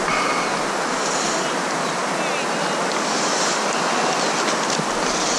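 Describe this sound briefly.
River current rushing steadily around the wading angler, with some wind noise on the microphone.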